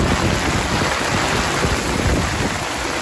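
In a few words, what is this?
rain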